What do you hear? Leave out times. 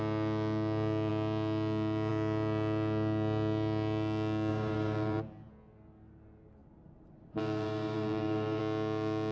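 A ship's horn sounding long, steady blasts on one deep pitch, three of them with short pauses between: the customary long horn signals of a ship departing harbour.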